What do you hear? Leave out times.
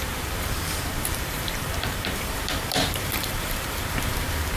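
Scattered small clicks and taps of a precision screwdriver working the Torx screws on a Huawei Ascend G510's plastic back frame, with four sharper clicks spread through.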